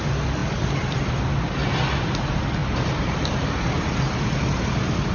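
Steady low rumble of city street traffic, with a few faint light clicks over it.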